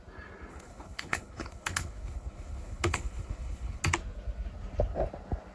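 Keys pressed on a computer keyboard: a handful of sharp clicks, single or in quick pairs, about a second apart, over a faint low hum.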